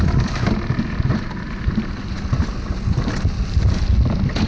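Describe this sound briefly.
Alpine coaster sled running down its metal rails: a steady low rumble with wind on the microphone, swelling and easing as the ride speeds up and slows, with a few clicks from the track.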